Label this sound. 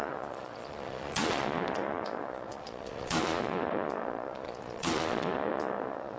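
pistol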